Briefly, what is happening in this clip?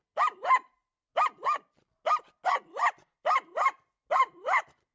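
A dog barking over and over in quick clusters of two or three sharp barks.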